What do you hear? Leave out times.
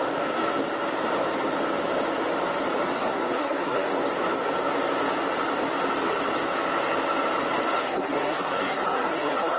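Keikyu 2100-series electric train running at speed, heard from inside the front car: a continuous rumble of wheels on rail with a steady high whine throughout.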